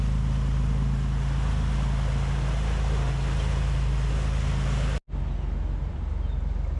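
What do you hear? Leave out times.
Sportfishing boat's engine droning steadily under way.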